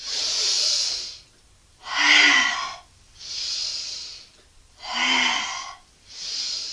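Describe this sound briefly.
A woman's forceful hara breathing in the 'chopping wood' yoga exercise.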